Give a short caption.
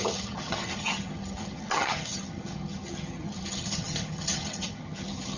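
Unpacking by hand: scattered clicks and knocks of small packed parts taken from a foam-lined drone case and set down on a tile floor.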